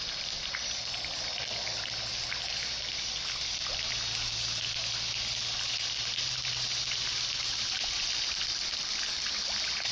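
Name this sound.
water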